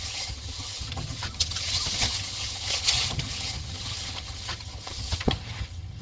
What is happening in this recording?
Own recording of actually getting out of the car made with an Olympus DS50 recorder, combined with the sound of opening and closing the door from Akai samples.
Car-Door, Door, Getting-Out, Car